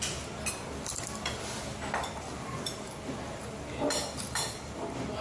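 Scattered clinks and knocks of cutlery, plates and glass at a table, the loudest a little past three and a half seconds in, over a steady hum of restaurant background noise.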